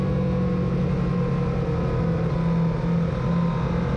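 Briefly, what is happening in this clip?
Sport motorcycle engine running at cruising revs, heard over a heavy rush of wind noise.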